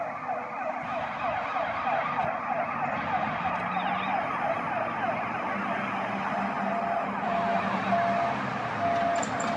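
Fire truck siren on a fast yelp, rising and falling several times a second. A run of short even-pitched beeps sounds over it in the last few seconds.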